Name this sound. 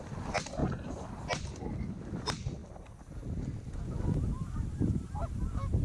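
shotgun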